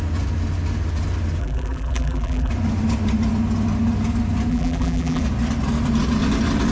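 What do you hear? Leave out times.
1964 Chevelle drag car's engine heard from inside the cabin.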